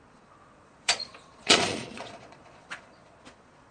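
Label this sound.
plastic bag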